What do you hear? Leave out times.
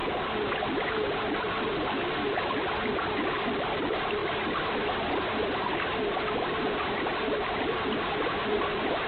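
Magic Maid (Taylor Model JW-5) portable wringer washer agitating clothes in its tub of water: a steady churning and sloshing with many small splashes.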